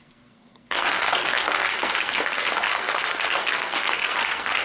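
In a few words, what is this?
applause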